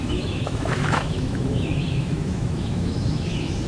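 Outdoor ambience of birds chirping in short, repeated phrases over a steady low background noise, with a couple of faint clicks about a second in.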